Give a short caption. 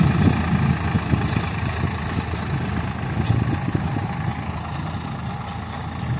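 Preet 4549 tractor's diesel engine running steadily while pulling a spring-tine cultivator.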